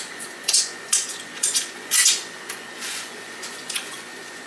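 Close-miked chewing of a mouthful of food: a string of sharp, wet mouth smacks and clicks at irregular intervals, roughly every half second.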